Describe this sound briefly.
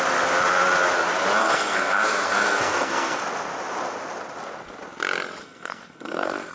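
Dirt bike engine, heard from a camera mounted on the bike itself, revving up and down continuously as the rider throttles and shifts around the track.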